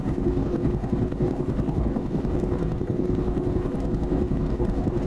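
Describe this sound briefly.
Helicopter engine and rotor noise heard from inside the cabin: a steady hum with a fast, even rotor beat.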